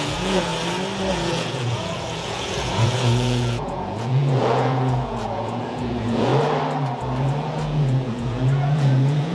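Lamborghini Aventador V12 revving repeatedly as it pulls away slowly, its pitch climbing and dropping with each blip of the throttle and two stronger surges around the middle.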